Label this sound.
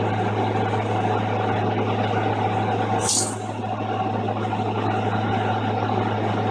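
machine motor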